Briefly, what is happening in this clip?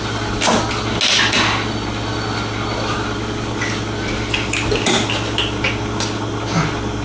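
A kitchen chair and things on the table knocking and clattering while a toddler is seated at the table.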